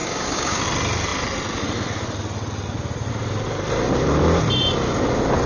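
Yamaha FZ25's single-cylinder engine running as the motorcycle rides along a street, heard from the bike with wind noise on the microphone; the engine gets louder about three and a half seconds in. A brief high-pitched tone sounds about four and a half seconds in.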